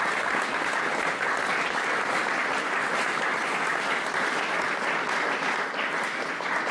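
Audience applauding, a dense, even clapping that eases off slightly near the end.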